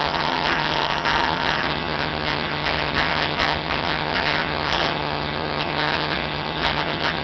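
Loud, steady din of bumper cars running around a dodgem rink, with a few short knocks.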